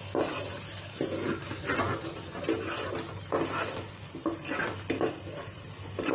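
A spatula stirring thick prawn masala in a large metal pot, knocking and scraping against the pot's sides and bottom at an irregular pace, over a faint sizzle from the pan.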